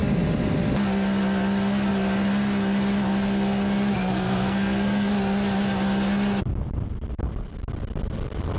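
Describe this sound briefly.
Can-Am Maverick X3 Turbo's turbocharged three-cylinder engine launching at full throttle up a sand dune, heard from the cab with wind.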